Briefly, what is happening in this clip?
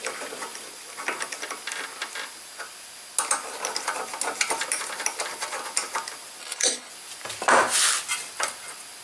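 Socket ratchet clicking and steel tools and bolts clinking while the ignition coil's mounting bolts are started on a small engine, with three louder clanks spread through.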